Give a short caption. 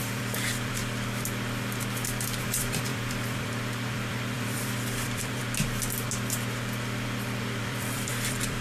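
Scattered light ticks and clicks of trading cards and pack wrappers being handled, with a few sharper clicks, over a steady low hum.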